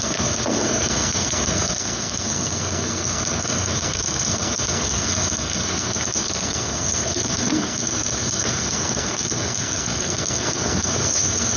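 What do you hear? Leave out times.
Black sea bream head and bone pieces (ara) shallow-frying in oil in a frying pan for karaage: a steady sizzle with constant fine crackling.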